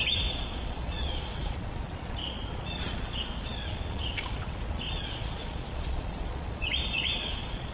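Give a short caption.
A steady, high-pitched drone of a summer insect chorus.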